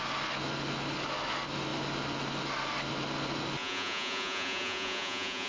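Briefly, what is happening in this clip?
Electric belt grinder running with a steel knife blade pressed against the abrasive belt, a grinding hiss over a steady motor hum.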